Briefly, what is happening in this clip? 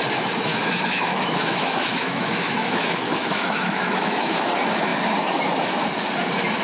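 Freight train of bogie tank wagons passing close by: steady noise of steel wheels running on the rails, with scattered clicks as the wheels cross rail joints.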